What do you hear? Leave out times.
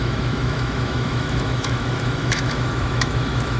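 Refrigeration condensing unit running with a steady electric hum, with a few light clicks of a service wrench on the compressor's service valve stem as the valve is turned toward front-seated.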